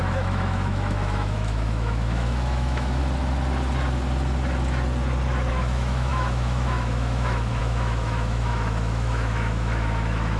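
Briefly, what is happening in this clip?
Minneapolis Moline G900 tractor's six-cylinder LP-gas engine running steadily while driving, fitted with freshly replaced exhaust manifold gaskets.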